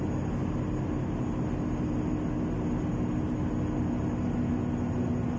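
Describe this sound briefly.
Tug boat's engines running, a steady drone with a low hum.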